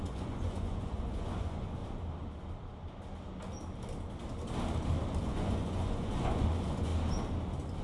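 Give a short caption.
A steady low mechanical hum, with a few short sharp knocks over it.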